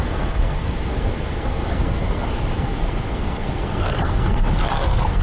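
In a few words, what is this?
water lapping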